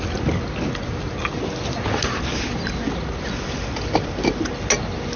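A few light clicks and taps of things being handled on a camp table, the sharpest about one and a half seconds in and near the end, over faint outdoor background.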